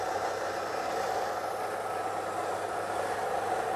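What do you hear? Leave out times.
DeWalt D28730 14-inch abrasive chop saw cutting through a steel wide-flange beam: the 2300 W motor runs with a steady roar while the disc grinds through the steel. The motor is straining under the heavy cut yet keeps running without stalling.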